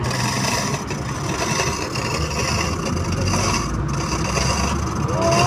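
Steady rasping, scraping noise of tow-truck rigging being worked, over a low steady engine hum.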